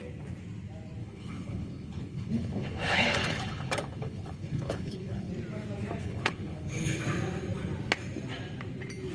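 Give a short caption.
Irregular metal clinks and scrapes of pliers and brake parts as a car's rear drum brake shoes, springs and pins are worked off the backing plate.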